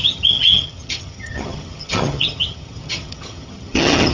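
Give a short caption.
Caged black magpie-robin (kacer hitam) singing.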